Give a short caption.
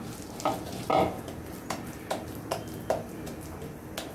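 Knocking and clinking of a utensil against a cooking pan.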